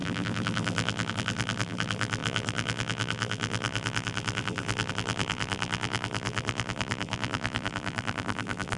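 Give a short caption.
Single-cylinder diesel engine of a walking tractor pulling a disc plough, running steadily with a rapid, even chug.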